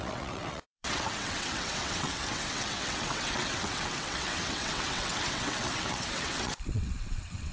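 Steady rush and splash of floodwater: first a swollen river, then, after a brief dropout, water welling up around a manhole cover and spilling over a paved walkway. About six and a half seconds in it gives way to a low, gusting rumble.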